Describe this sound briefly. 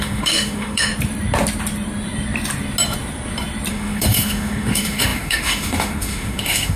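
A spoon and dishes clinking irregularly against a ceramic plate and bowl as food is served and eaten, over a steady low hum.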